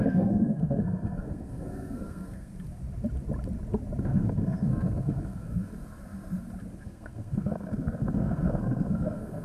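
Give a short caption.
Scuba regulator breathing heard underwater.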